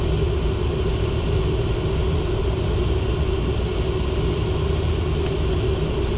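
Steady cockpit noise of a Learjet 60XR on final approach with the gear and flaps down: a low rumble of airflow over the airframe and the jet engines, with a steady hum under it.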